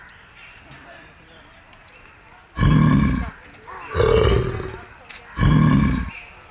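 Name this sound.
bear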